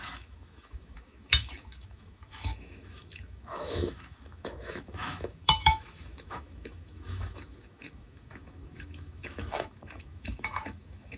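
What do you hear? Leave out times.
Close-up chewing and mouth sounds of someone eating soft durian flesh and sticky rice in coconut milk, with scattered short clicks and smacks.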